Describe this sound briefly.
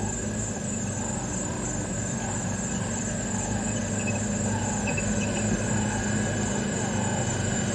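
Insects chirping steadily in the bush: a high, fast, evenly pulsing trill.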